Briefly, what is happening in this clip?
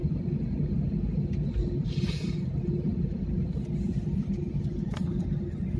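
Jet airliner cabin noise during the takeoff roll: a steady, dense low rumble from the engines and the wheels on the runway, with a steady hum over it.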